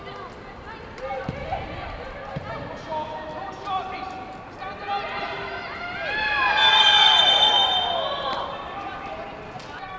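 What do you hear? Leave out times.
Football match sound from pitch level: players' shouts and calls carrying across the pitch.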